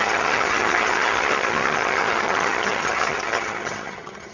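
Audience applauding in a large hall, a dense spell of clapping that dies away over the last second.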